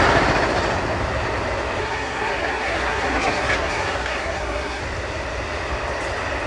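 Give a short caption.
Class 92 electric locomotive 92017 approaching and passing at speed with a long intermodal container train.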